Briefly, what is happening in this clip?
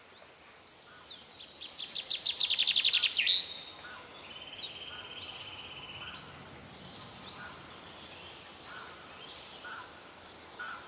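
Birds chirping and calling.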